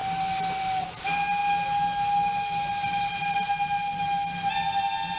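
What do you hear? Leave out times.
Steam locomotive whistles over a steady hiss of steam.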